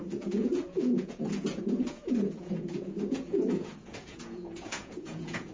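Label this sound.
pigeon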